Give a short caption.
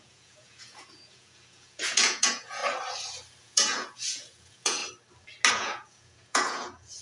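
A metal spoon stirring chicken liver and gizzard in soy-sauce broth in a metal wok, scraping and clanking against the pan.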